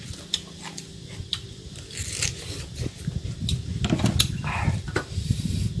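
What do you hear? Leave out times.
A person chewing boiled buffalo skin and cucumber close to the microphone: crunching with many small wet mouth clicks and smacks.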